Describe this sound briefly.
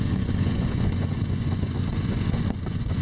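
Vehicles running at highway speed: a steady low engine drone under continuous wind and road noise.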